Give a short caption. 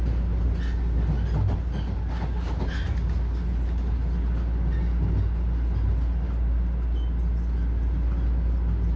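Inside a TTC Line 1 Toronto Rocket subway car running at speed on surface track: a steady low rumble of wheels on rails, with a steady hum and scattered clicks and clacks.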